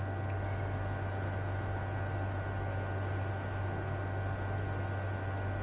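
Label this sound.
machine hum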